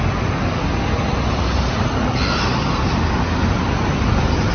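Street traffic noise: road vehicles passing with a steady low rumble, and a brief hiss about two and a half seconds in.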